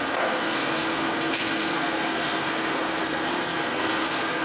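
Steady hum and hiss throughout, with a short sharp click about a third of a second in and a few faint brief rustles as blue painter's tape is pulled and pressed onto a shower caddy.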